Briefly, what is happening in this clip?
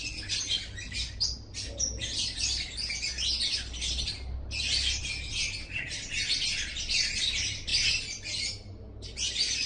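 Lovebird ngekek.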